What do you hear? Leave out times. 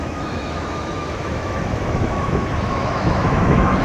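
Boeing 777-300 airliner on final approach with gear down.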